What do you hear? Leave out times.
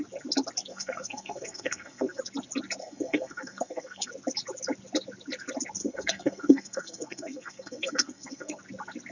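Filtered water from a DIY pond filter splashing and bubbling into a goldfish stock tank: a continuous, irregular crackle of small splashes, with a faint steady hum underneath.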